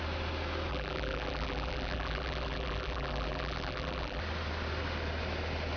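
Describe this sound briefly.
Porsche 911 GT3's 3.8-litre flat-six engine idling steadily, a constant low hum with no change in revs.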